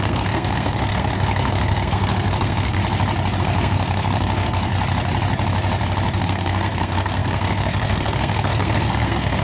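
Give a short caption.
Outlaw 10.5 drag car's engine running steadily on stands.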